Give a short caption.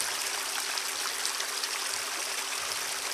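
Steady rushing noise like running water, unchanging throughout, with two faint steady low hum tones beneath it: the masking sound bed of a subliminal audio track.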